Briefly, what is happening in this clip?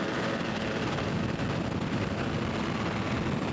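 Loud, steady roar of a helicopter's rotor and turbine mixed with the engines of a Tullio Abbate offshore powerboat running flat out.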